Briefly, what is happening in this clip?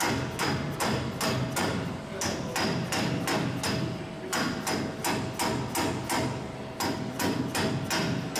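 Hammering.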